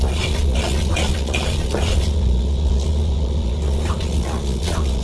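Pancake batter being stirred by hand in a stainless steel bowl: soft, irregular scraping and tapping of the utensil against the metal as the lumps are beaten out, over a steady low hum.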